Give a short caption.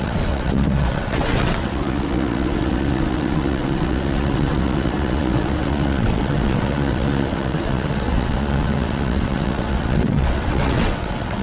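An engine running steadily.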